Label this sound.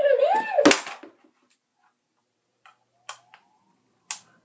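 toy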